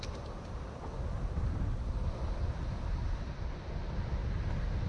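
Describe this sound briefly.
Wind buffeting a GoPro's microphone at speed on a fast downhill run: a loud, steady rush with heavy low rumble.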